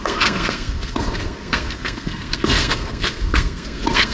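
Tennis ball struck by rackets in a rally: sharp cracks about a second and a half apart, the loudest about a second in, with ball bounces and players' footsteps on the court between them.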